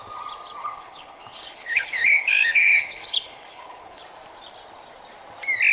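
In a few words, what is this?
songbird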